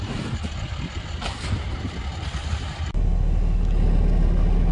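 Low outdoor rumble, then about three seconds in an abrupt change to a louder, steady low rumble heard from inside a vehicle cab, typical of a running engine.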